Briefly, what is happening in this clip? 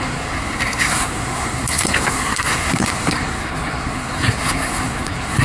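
Water-softened crumbly shell of a toy 'rock' being squeezed and cracked open by hand: faint crumbling and scraping with a few sharp cracks.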